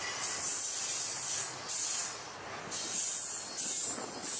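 Norfolk Southern double-stack intermodal freight train rolling slowly past, its well-car wheels rumbling on the rails. A high-pitched squeal from the wheels keeps coming and going about once a second.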